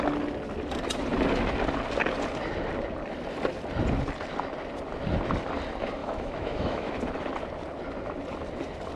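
Santa Cruz 5010 full-suspension mountain bike descending a dirt singletrack at speed: a steady rushing noise of tyres on dirt, leaves and rocks, with many small clicks and knocks from the bike over rough ground.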